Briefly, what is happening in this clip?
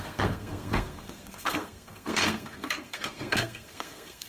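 Bagless upright vacuum cleaner running with a high motor whine.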